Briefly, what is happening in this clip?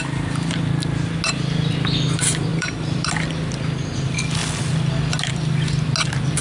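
Metal spoon stirring a sauce in a ceramic bowl, clinking against its sides in irregular sharp taps over a steady low hum.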